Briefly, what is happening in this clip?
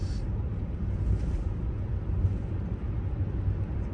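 Car driving, heard from inside the cabin: a steady low rumble of engine and road noise.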